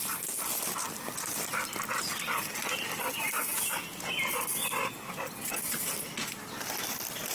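A dog whining in short high-pitched notes, with a sharp knock near the end.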